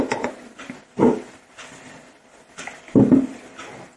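Short knocks and taps of a wooden stick and glass honey jars on a wooden table while a jar of garlic cloves is topped up with honey, the loudest a double knock about three seconds in.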